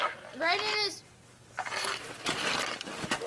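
A child's high voice calls out briefly about half a second in. After a short lull come several sharp knocks and clatters, hockey sticks striking the ball or puck and the pavement.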